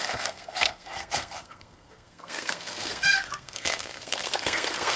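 Rustling and crinkling of nesting pads being handled and pushed into nesting boxes, with a brief lull near the middle. A chicken gives one short call about three seconds in.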